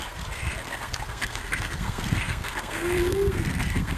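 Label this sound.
duck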